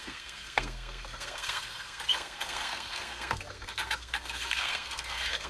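Sludge bailer being hauled up hand over hand through a plastic well pipe: sharp knocks and small clinks as it bumps and scrapes against the pipe, with a low rumble underneath from about half a second in.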